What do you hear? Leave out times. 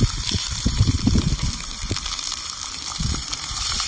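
Beef steak sizzling on a hot stone slab over a wood fire, a steady hiss throughout.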